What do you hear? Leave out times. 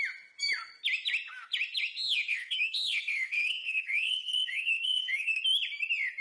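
Chinese hwamei singing loudly: long, fast runs of whistled notes, many sweeping downward, in three bouts broken by two brief pauses.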